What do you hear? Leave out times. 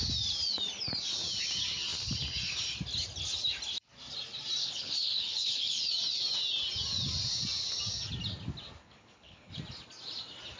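Many small birds chirping together, a dense chorus of short, quick, falling calls.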